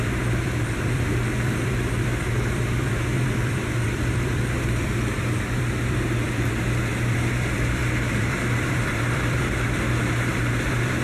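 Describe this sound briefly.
Electric fan running steadily: a constant low hum with an airy whir.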